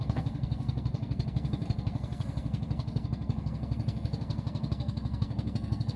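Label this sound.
boat engine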